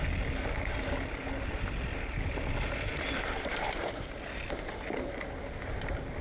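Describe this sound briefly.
Marin Bobcat Trail 5 hardtail mountain bike ridden over a dirt singletrack: a steady rolling rumble of tyres on dirt, with the bike rattling and a few sharp knocks.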